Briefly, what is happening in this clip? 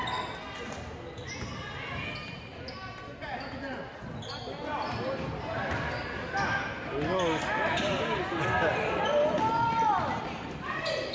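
Basketball bouncing on a hardwood gym floor during play, with players' and spectators' shouts and chatter, all echoing in a large gym.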